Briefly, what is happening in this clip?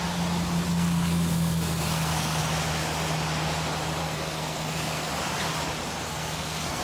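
A low, steady vehicle engine hum over a constant outdoor hiss of traffic.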